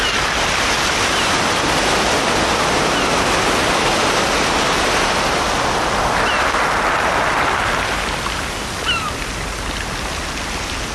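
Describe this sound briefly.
Small waves breaking and washing up a flat sand beach, the surf swelling and ebbing in two long surges.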